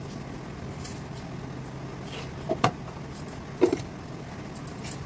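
A steady low hum throughout, with two short knocks about two and a half and three and a half seconds in.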